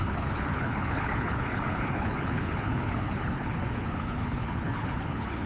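Motorcycle riding slowly in heavy city traffic: a steady low engine rumble mixed with the noise of the surrounding cars, tyres and wind, with no sudden events.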